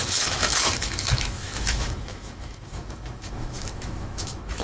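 Wrapper of a Panini Prizm football card pack crinkling and tearing open in the first second, followed by soft rustles and light ticks of the cards being handled and fanned.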